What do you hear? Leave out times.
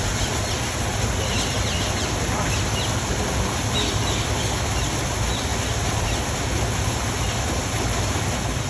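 Steady rush of a small waterfall splashing onto rocks.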